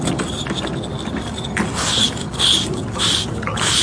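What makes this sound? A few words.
grooming block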